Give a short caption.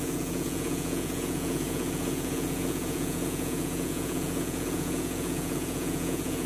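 Drywall texture hopper gun spraying mud with a steady hiss of air, over the continuous hum of the air compressor that feeds it.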